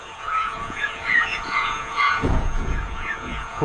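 Frogs calling around flooded ground: many short, repeated calls overlapping. A low rumble comes in about halfway and lasts about a second.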